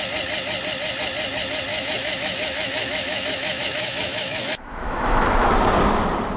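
Homemade RC differential axle turned through its drive shaft by a small electric motor: a steady whir of motor and gears whose pitch wavers regularly. It cuts off abruptly about five seconds in and gives way to a whoosh that swells and fades.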